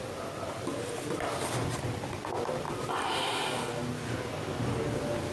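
Light clicks and taps of a homemade PVC-pipe shower head being handled, with a short hiss a little over two and a half seconds in.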